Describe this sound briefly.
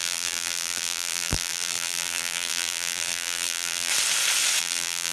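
Sardines frying in olive oil in a nonstick pan, a steady sizzle throughout.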